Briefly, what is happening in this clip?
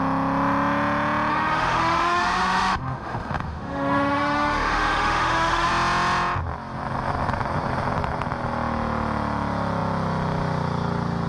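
Heavily modified Cadillac CTS-V's supercharged V8 with a loud aftermarket exhaust, pulling hard through the gears of its manual gearbox. The pitch climbs and falls in long sweeps, with about five short breaks where the driver changes gear.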